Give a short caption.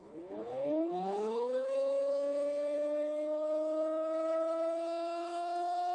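Sterling M-10 electromechanical warning siren on a test run.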